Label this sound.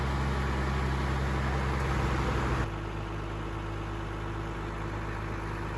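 engine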